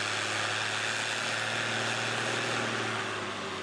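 Massey Ferguson tractor's diesel engine running hard under load as it pulls the weight-transfer sled, a loud, steady drone that eases a little near the end.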